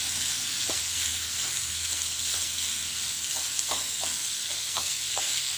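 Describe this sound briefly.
Spatula stirring diced beetroot and grated coconut in a kadai, with a steady sizzle from the pan and scattered light scrapes and taps of the spatula against the pan.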